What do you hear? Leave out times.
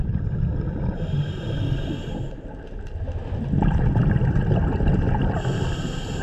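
Underwater sound around a scuba diver: a low churning gurgle of water and bubbles.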